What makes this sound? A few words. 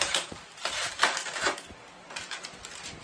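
plastic packaging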